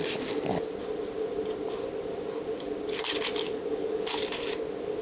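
Folded paper slips rustling and crinkling as they are handled, in two short bursts about three and four seconds in, over a faint steady hum.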